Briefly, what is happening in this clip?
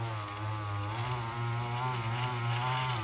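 Gas string trimmer's small two-stroke engine running, its pitch wavering up and down as the throttle is worked.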